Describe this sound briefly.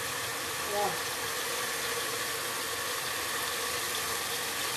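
Onion, tomato and green chillies sizzling in oil in a pressure cooker pot while being stirred with a ladle.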